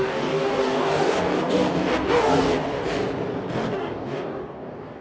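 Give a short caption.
Monster truck supercharged V8 engines revving hard and racing.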